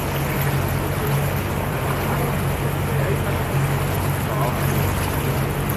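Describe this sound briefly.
Motorboat engine running at a steady cruising pace, a constant low drone, with the hiss of water and air rushing past the hull.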